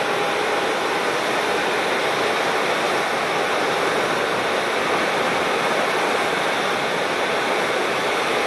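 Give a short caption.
ATR twin-turboprop airliner taxiing.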